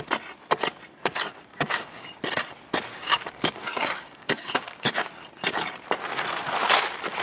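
Long-handled metal spade stabbing repeatedly into dry, crumbly soil, about two strikes a second, each a sharp scraping thud with loose earth falling around the hole.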